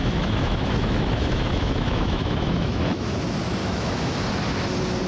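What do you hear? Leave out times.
Motorcycles riding at highway speed, with heavy wind rushing over the camera microphone and engine hum underneath that rises and falls gently in pitch.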